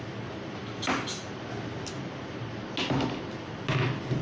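Kitchen knife knocking on a cutting board while cutting green papaya: three sharp knocks about a second apart, the last the loudest, over a steady background hum.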